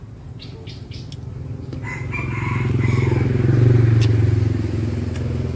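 A motor vehicle's engine passing by, growing louder to a peak about three and a half seconds in and then fading.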